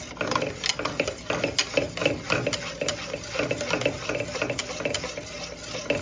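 Wire whisk stirring a thickening butternut squash pudding mixture in a stainless steel pot, with rapid, continuous clicking and scraping of the wires against the metal bottom and sides.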